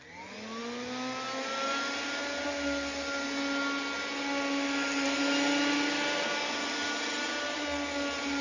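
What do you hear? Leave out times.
Cordless stick vacuum cleaner switched on and pushed over a carpet.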